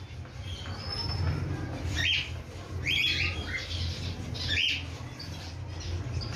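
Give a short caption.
Cockatiels at a shared food dish giving four short, loud calls.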